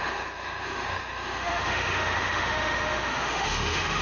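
Fire engine's diesel engine running as the truck drives past and pulls away, a deep rumble that swells near the end.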